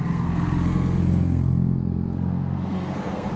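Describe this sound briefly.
Motor vehicle engine hum with road noise, heard from a moving motor scooter.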